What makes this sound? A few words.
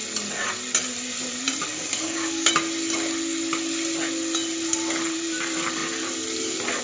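frying food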